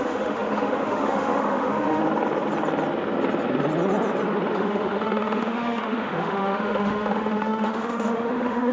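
An engine running at varying speed, its pitch climbing sharply about three and a half seconds in and then wavering up and down.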